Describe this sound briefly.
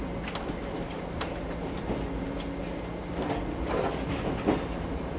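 Cabin sound of a JR 381 series electric express train running at speed: a steady rumble and hum.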